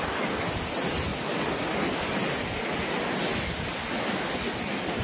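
Steady rustling hiss of tall grass as small puppies push through it, with wind on the microphone.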